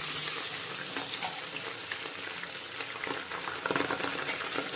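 Freshly added sliced onions sizzling and crackling in hot mustard oil in an aluminium pressure cooker, stirred now and then with a slotted metal spoon.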